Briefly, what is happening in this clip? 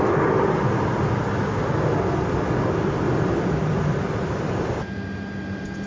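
Steady aircraft cabin noise inside a Douglas DC-8-62.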